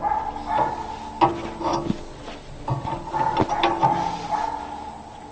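A wrench working the arbor nut of a large circle sawmill blade, with scattered metal clinks and knocks as it is fitted and turned. Behind them a steady humming tone comes and goes.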